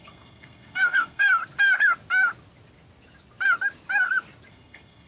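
Cockatiel chattering: a quick run of about six short warbled calls half a second in, then two more about three and a half seconds in.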